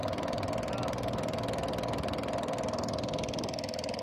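Small wooden boat's engine running steadily underway, a fast, even chatter, heard from on board.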